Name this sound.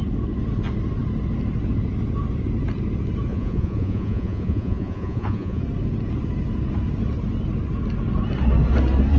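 motorcycle engine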